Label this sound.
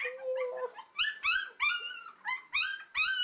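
puppy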